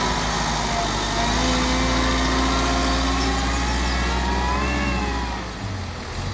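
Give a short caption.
Diesel engine of a compact wheel loader running under load as it pushes and levels soil, its pitch rising and falling a little.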